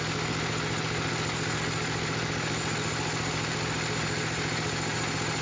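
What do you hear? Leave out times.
Sawmill machinery running steadily: the stationary engine that drives a large band saw makes a constant, loud mechanical drone with a steady hum.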